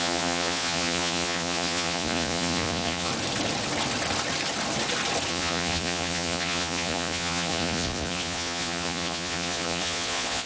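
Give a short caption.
Heavy rain pouring down in a storm, a steady rushing hiss.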